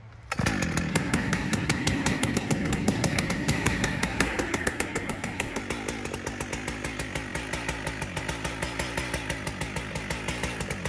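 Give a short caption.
Large two-stroke chainsaw being pull-started.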